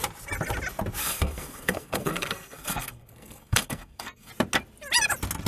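Thin wood wall panel being handled and set against a camper wall: an uneven run of knocks, scrapes and clatters.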